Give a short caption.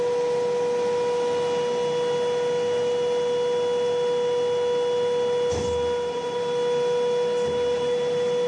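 Steady, loud, single-pitched whine over a hiss, the machine noise of an M1 Abrams tank heard through its gun-sight recording.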